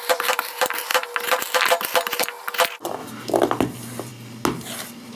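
A carrot being chopped with a broad, cleaver-style kitchen knife on an iPad's glass screen under a plastic film protector. The blade taps the screen quickly, about five times a second, for about three seconds, then strikes a few more times more slowly.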